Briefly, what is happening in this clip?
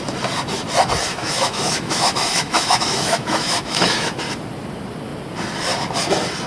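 A hand rubbing a sticker down onto an ATV's plastic body panel: a run of short, faint scratchy rubs.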